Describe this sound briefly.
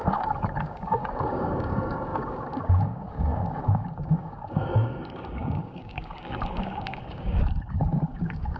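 Muffled underwater sound through a GoPro HERO6's waterproof housing: water moving against the case with a steady hum and uneven low rumbles, and a few sharp knocks.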